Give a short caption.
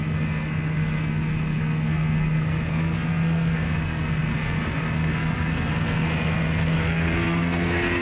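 Old two-stroke 30 hp Yamaha short-shaft outboard running at speed.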